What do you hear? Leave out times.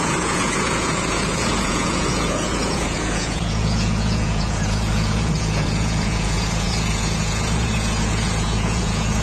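Diesel farm tractor engines running steadily at close range.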